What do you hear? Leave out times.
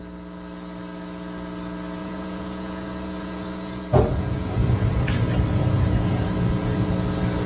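Steady electrical hum on the meeting's microphone feed.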